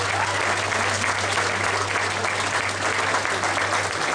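Audience applauding, many hands clapping, with a steady low hum that cuts off about three and a half seconds in.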